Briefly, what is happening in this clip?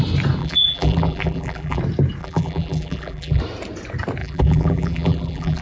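A small dog chewing hard, rubbery dog treats.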